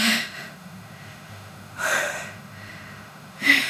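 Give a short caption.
A woman's hard breathing while doing hanging leg raises on a pull-up bar.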